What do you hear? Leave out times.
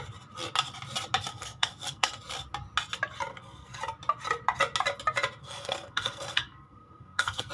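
Hand-held can opener cutting around the rim of a metal can: rapid metallic clicks and scraping.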